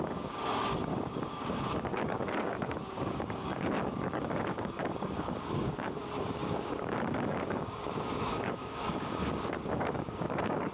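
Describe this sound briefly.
Digger derrick truck running with its Altec hydraulic boom being worked from the operator's seat.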